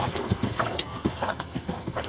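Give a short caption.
Hoofbeats of a ridden mare cantering on an arena's dirt footing.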